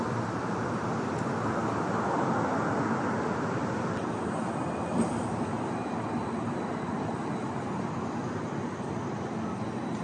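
Steady city street traffic noise, swelling as a vehicle passes one and a half to two and a half seconds in, with a brief knock about four and a half seconds in.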